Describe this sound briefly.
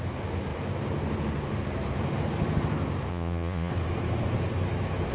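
Cabin sound on board a 2011 NABI 416.15 (40-SFW) transit bus with a Cummins ISL9 diesel.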